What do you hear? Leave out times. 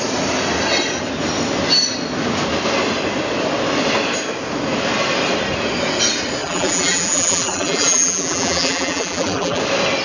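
Double-stack container freight cars rolling past on the rails: a loud, steady rumble of wheels on track, with irregular clicking and short bursts of high-pitched wheel squeal.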